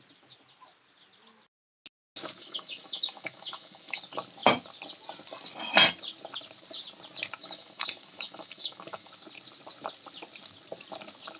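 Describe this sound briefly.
Metal clinks and knocks of a knife and tongs against an aluminium pressure cooker as boiled corn cobs are lifted out, a few sharp knocks standing out. Many short high bird chirps run in the background.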